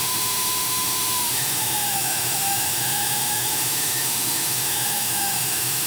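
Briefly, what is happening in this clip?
The press repair robot's grinder runs with a steady high whine.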